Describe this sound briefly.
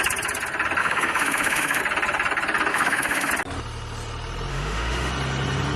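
Tractor engine running with a rapid, knocking beat.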